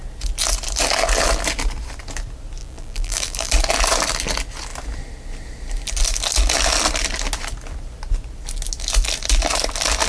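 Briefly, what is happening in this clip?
Foil trading-card pack wrappers being torn open and crinkled by hand, one pack after another.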